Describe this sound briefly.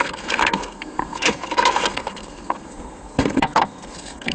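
Brass parts of an antique Gustav Becker Vienna wall-clock movement clinking and knocking as they are handled on a wooden table: irregular metallic clicks and taps, some briefly ringing, in bunches with short pauses.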